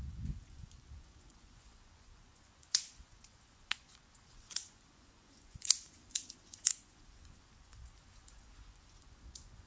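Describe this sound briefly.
Small stick campfire crackling, with scattered sharp snaps and pops at irregular intervals.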